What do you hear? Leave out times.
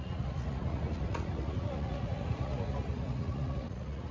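Busy street ambience: a steady low rumble of road traffic with voices talking in the background.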